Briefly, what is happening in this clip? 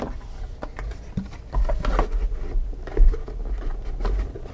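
A box of trading cards and its foil pack being opened by hand: crinkling and tearing of wrapping, with scattered clicks and taps of cardboard.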